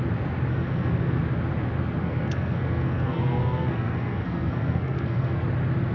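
Steady road noise inside the cabin of a Nissan car cruising at highway speed: a constant low rumble of engine and tyres with a hiss of wind and road on top.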